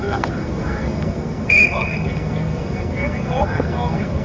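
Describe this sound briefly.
Distant shouting and calling from lacrosse players and people on the sideline, carried across an open field.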